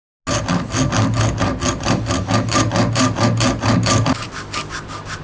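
Hand hacksaw with a bi-metal blade cutting through a plastic gear rack, in quick back-and-forth strokes of about four to five a second. Just over three and a half seconds in, this gives way to softer rubbing strokes of sandpaper smoothing the cut.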